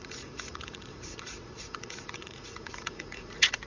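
Rust-Oleum 2X aerosol spray paint can giving short hissing bursts of spray. Near the end the can is shaken and a run of quick, sharp clicks follows, the loudest sound here, typical of the mixing ball rattling inside.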